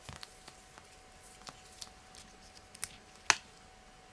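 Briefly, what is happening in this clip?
A few light clicks and taps as the plastic parts of a permanent-makeup tattoo machine kit are handled in their foam-lined case.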